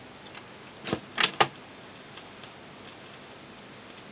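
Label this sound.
record player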